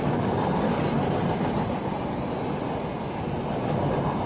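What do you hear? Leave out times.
Indian Railways electric locomotive horn sounding a long note.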